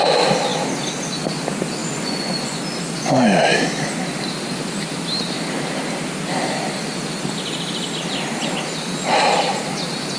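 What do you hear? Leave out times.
A hiker's heavy breathing on a steep climb.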